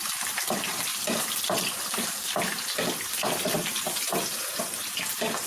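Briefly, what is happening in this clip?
Garlic frying in hot oil in a nonstick pan, with a steady sizzle.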